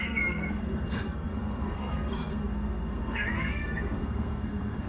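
A domestic cat meowing twice: a long call at the start, a fainter short one, then another drawn-out meow about three and a half seconds in, begging for a treat. A steady low hum runs underneath.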